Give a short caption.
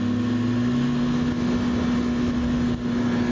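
Inline-four engine of a 2003 Kawasaki ZX-6R 636 motorcycle running steadily at cruising speed.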